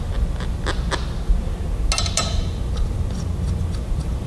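Small steel brake-rotor bolts being handled and threaded in by hand: faint scattered metal clicks and light scrapes, with a brighter cluster of clicks a little past two seconds in.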